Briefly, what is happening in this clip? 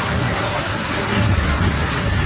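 SE9 passenger train running on the track with a steady low rumble.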